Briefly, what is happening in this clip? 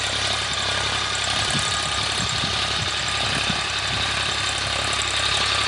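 Massey Ferguson 241 DI tractor's three-cylinder diesel engine running steadily under load while it drives a rotavator tilling the soil.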